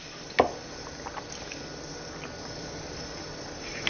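A sip of a warm malted milk drink from a ceramic mug: one short slurp about half a second in, then low room noise, with a light knock near the end as a mug is set down on the counter.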